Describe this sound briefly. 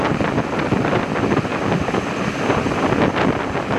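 Loud, steady rushing noise of aircraft engines running on the flight line, mixed with wind buffeting the microphone.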